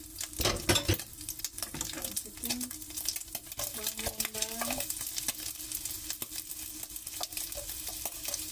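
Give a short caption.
Hot cooking oil sizzling and crackling in a nonstick frying pan while a wooden spatula scrapes scrambled egg out of it.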